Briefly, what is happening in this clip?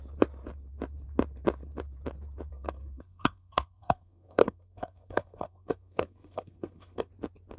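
Close-up chewing and crunching of slate bars.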